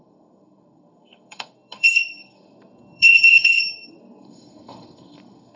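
Ness D8x touchscreen alarm keypad beeping as its screen is tapped: one beep about one and a half seconds in, then a quick run of four or five short beeps a second later, with faint finger taps between.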